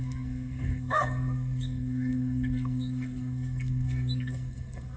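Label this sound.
dog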